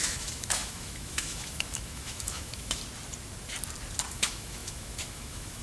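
Footsteps and phone-handling clicks, irregular light taps over a steady low rumble, as someone walks around a parked car on a concrete garage floor.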